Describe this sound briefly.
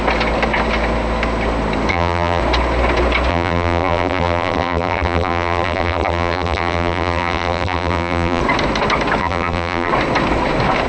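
An SUV driving slowly over a rutted, muddy dirt track, heard from inside the cabin: the engine's steady hum with many small knocks, clicks and rattles as the body and suspension take the bumps.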